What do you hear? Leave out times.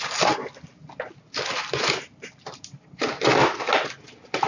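Upper Deck SP Authentic hockey card box and its foil packs being opened and handled: irregular bursts of crinkling and rustling with a few sharp clicks.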